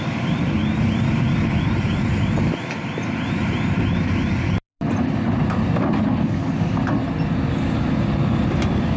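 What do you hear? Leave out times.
Heavy diesel engines of a Hitachi excavator and a dump truck running steadily while soil is loaded, with a few sharp metal clanks.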